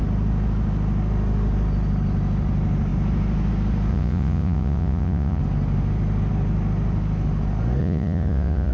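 Kawasaki Z1000 motorcycle's inline-four engine running at a steady low speed; about seven and a half seconds in its note dips and then rises again.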